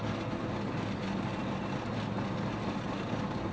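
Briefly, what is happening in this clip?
A steam ploughing outfit at work: steady noise as the wire rope hauls the plough through the soil, a quieter stretch with a few sharp clicks and knocks.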